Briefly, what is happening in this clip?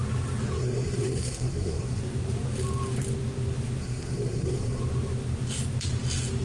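Double-edge safety razor scraping through lathered stubble in many short, irregular strokes, faint, over a low steady hum.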